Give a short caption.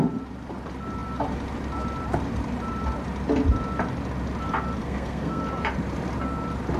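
Heavy diesel engines of a dump truck and wheel loader running, with scattered knocks and clatters of rock sliding off the tipped dump bed. A reversing alarm beeps steadily at one pitch over it.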